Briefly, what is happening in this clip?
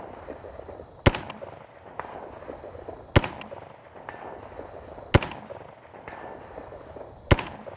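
Slow, aimed semi-automatic fire from a 5.56 mm M16-pattern rifle.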